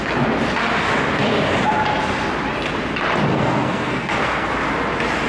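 Ice hockey game sound in an echoing rink: sharp knocks of sticks and puck and a few thuds against the boards, over a steady rink hum and distant voices.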